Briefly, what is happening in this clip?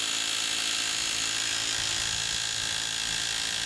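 Hilti cordless hammer drill running steadily without a break, hammering a steel lightning-protection earth rod down into the ground.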